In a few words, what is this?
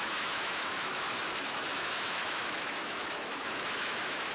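firecrackers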